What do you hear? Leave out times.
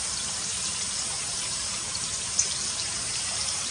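Steady outdoor background hiss, even and unchanging.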